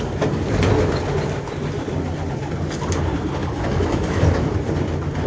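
A flock of domestic pigeons cooing softly, with a few faint scattered clicks as the birds peck at feed on the floor.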